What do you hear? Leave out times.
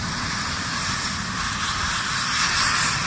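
Eurocopter EC135 air-ambulance helicopter running on the ground with its rotor turning: a steady turbine hiss and rotor noise.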